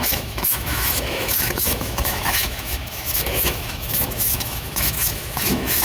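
Magic: The Gathering booster-pack cards being slid one by one across the stack in the hands: a run of soft, irregular card-on-card flicks and rubs.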